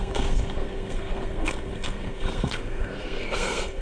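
Close-up chewing of a person eating rice and curry by hand, with irregular small clicks and smacks of the mouth and a brief hissy rustle near the end.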